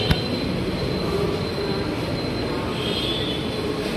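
Steady mechanical noise with faint high squealing tones that come and go, and a single sharp click about a third of a second in.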